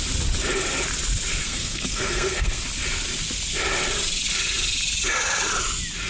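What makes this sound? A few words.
breathing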